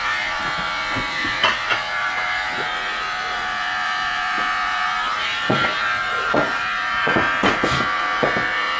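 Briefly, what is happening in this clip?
Corded electric hair clippers running with a steady buzz while shaving a head.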